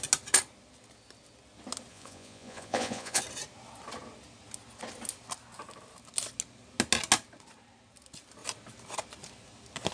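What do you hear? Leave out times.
A parcel being unwrapped by hand: plastic wrap crinkling and cardboard box flaps rustling and being pulled open, with irregular sharp crackles and knocks.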